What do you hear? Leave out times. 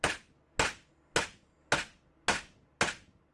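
Tire iron striking a steel pump-shotgun lock.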